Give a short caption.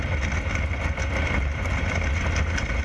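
360 sprint car's V8 engine running under racing load, heard from inside the cockpit. It is a loud, steady drone with a heavy deep rumble.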